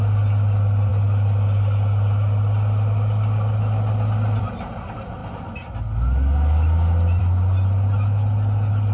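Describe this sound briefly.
Heavy diesel engine of an earthmoving machine working hard with a deep steady drone.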